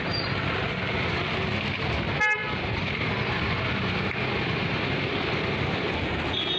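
Steady street din of a busy market, with one short vehicle horn toot about two seconds in.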